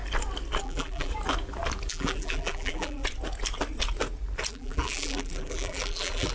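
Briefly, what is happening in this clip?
Close-miked eating sounds: many quick crunches and chewing noises from bites of a breaded fried cutlet.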